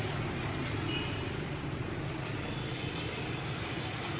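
Steady drone of busy street traffic, mostly motorbike engines passing on the road.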